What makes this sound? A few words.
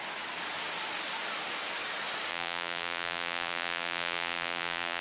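rain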